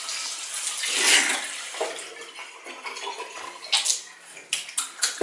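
Water running from a bathroom tap into a sink, splashing as hands are rinsed under it. Near the end come a few sharp slaps.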